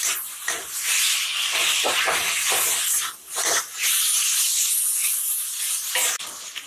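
Metal spatula scraping and tossing snails and ridge gourd around a metal pan in repeated quick strokes, over a steady hiss of frying.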